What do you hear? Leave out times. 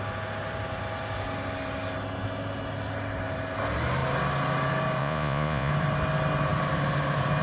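Engine of a 2017 John Deere 8345RT track tractor, a 9.0-litre six-cylinder diesel, running steadily as the tractor drives slowly on gravel.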